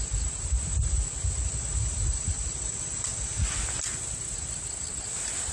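Steady high-pitched insect chorus, with two sharp clicks a little under a second apart about halfway through, the second louder, over a low uneven rumble.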